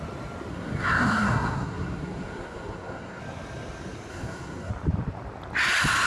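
A woman breathing out heavily: a sighing exhale about half a second in, and a louder, longer breath near the end.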